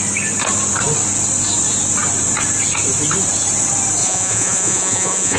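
Steady high chirring of insects, with a few short sharp knocks of a long iron digging bar striking a tree stump and its roots; the loudest knock comes about half a second in.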